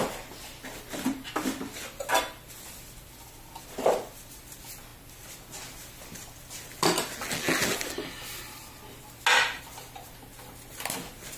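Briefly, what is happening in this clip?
Hard objects being handled and set down on a work surface: scattered clicks and knocks.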